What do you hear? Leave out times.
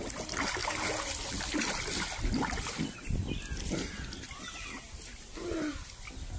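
Water splashing and sloshing in an Intex inflatable paddling pool as small children move about in it, in irregular splashes through the whole stretch.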